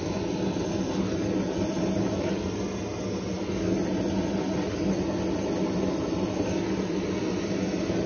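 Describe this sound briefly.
Handheld butane torch.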